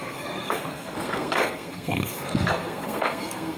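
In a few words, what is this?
footsteps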